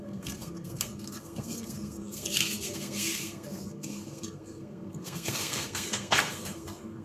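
Sheets of paper rustling and sliding as a written page is put aside for a blank one, in several short swishes, over a faint steady hum.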